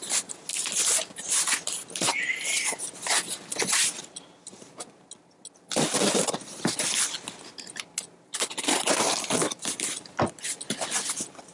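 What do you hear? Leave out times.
Knife slitting the packing tape on a cardboard shipping box.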